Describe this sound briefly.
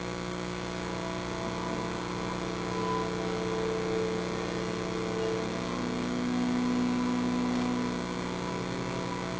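Steady electrical mains hum.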